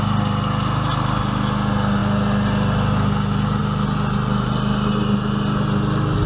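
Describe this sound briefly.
Ride-on lawn mower engine running steadily under load as it cuts grass, with the mower deck's whir.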